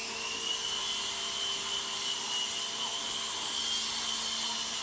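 Handheld electric power tool working timber, its motor rising to speed at the start and then holding a steady high-pitched whine.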